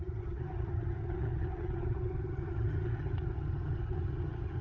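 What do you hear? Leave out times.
Small motorcycle (pit bike) engine running under the rider.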